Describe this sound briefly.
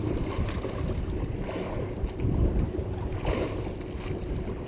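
Wind on the microphone and water around a small fishing boat at sea, over one steady hum, with scattered knocks and clicks throughout.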